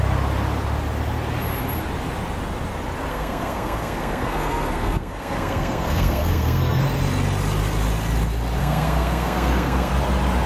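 Road traffic: cars and vans driving past one after another close by, a steady mix of engine hum and tyre noise.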